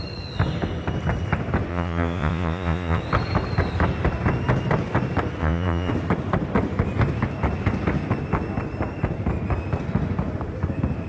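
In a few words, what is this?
horse hooves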